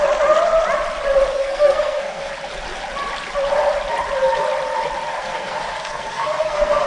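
A pack of deer hounds baying far off as they run a deer's trail, overlapping long wavering bawls that the hunters call "singing", over the trickle of a shallow creek.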